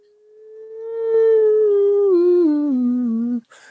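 A man humming one long, drawn-out note that holds and then slides down in small steps for about three seconds, a thinking "hmmm" while working out the answer.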